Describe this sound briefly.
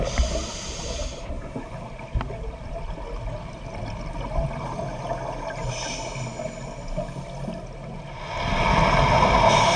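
Scuba diver breathing through a regulator underwater: quieter stretches of inhaling.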